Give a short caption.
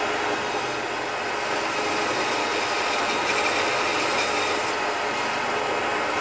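Bench scroll saw running, its fine reciprocating blade cutting steadily through a blockboard guitar body.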